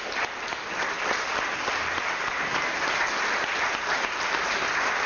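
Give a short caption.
Audience applauding steadily.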